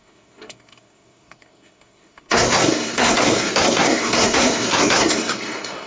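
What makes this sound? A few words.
rifle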